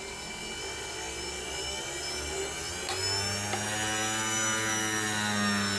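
Anemometer drive motor spinning a Wind Monitor's propeller shaft up to a set 5100 RPM. Its whine climbs in pitch and then levels off at a steady speed, with one sharp click about two and a half seconds in.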